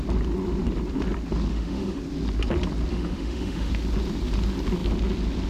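Vehicle travelling on a rough gravel road: a steady low rumble with scattered sharp clicks of stones and bumps.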